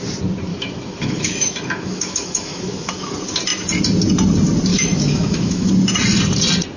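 Ghee being poured from a jar into an aluminium pot: scattered light clinks and ticks of the jar against the pot, with a dull low rumble of handling in the middle that dies away near the end.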